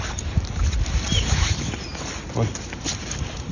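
Footsteps of a person walking a small dog along a wet street, with irregular light clicks over a low rumble.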